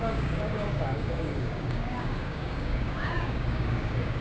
walking in the Traditional market, vendors peddling, Binaural recordings, Sony PCM D100+ Soundman OKM II
12 September, ~09:00